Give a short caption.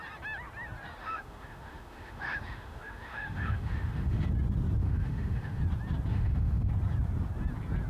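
A large flock of snow geese calling, many short overlapping honks throughout.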